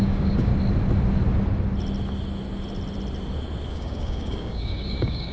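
Crickets chirping in short, evenly pulsed trills, as night ambience. A low steady drone underneath fades out about halfway through.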